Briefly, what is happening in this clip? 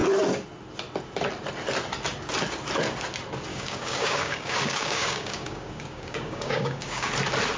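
Cardboard shipping box being opened by hand, with crumpled brown packing paper crinkling and rustling in irregular bursts as it is pulled out.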